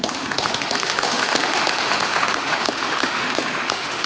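Audience applauding: many hands clapping together at a steady level.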